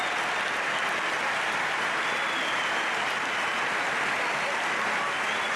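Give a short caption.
Large arena crowd applauding, a dense, even clatter of clapping that starts suddenly and holds steady throughout.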